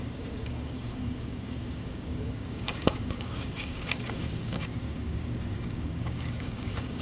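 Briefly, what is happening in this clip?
Black kitten moving on a sisal-wrapped cat tree.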